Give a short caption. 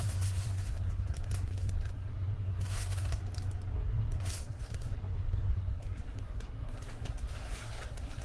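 Clear plastic wrappers and amenity packets crinkling and rustling as they are handled, in many short, uneven crackles. A steady low rumble of the sleeper train running lies underneath.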